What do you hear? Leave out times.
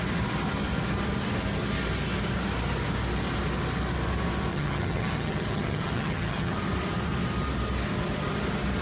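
Steady mechanical drone of running shop machinery, with a low hum underneath and no distinct cuts or impacts.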